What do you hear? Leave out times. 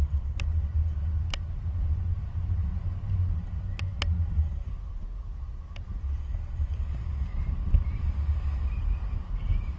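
Wind from the airflow of paraglider flight buffeting the camera microphone: a steady low rumble.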